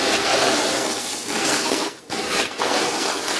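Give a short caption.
Popcorn with a baked sugar-and-butter coating, stirred by a gloved hand in a plastic tub: a dense rustling crunch that comes in sweeps, with a few short breaks between strokes.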